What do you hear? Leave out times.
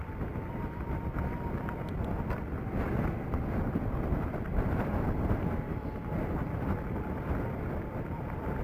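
Mountain bike rolling over a gravel farm track: tyres on loose stones and the bike rattling, under steady wind noise on the microphone, with a faint wavering whine underneath.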